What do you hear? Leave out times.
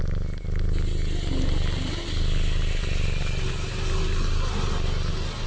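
Cat purring close to the microphone while a kitten nurses.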